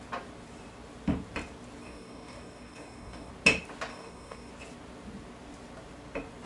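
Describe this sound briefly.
Wooden rolling pin working pie crust thin on a floured wooden board: scattered light knocks and clicks as the pin is pushed and shifted.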